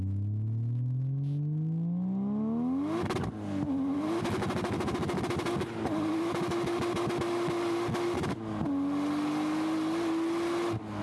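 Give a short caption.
Turbocharged 2JZ-GE straight-six of a 2002 Lexus IS300, heard from the rear bumper through its 3-inch turbo-back exhaust, accelerating hard.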